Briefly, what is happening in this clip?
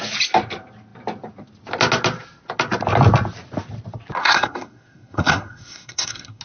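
Hand tools and metal motorcycle parts clicking and knocking as they are fitted together.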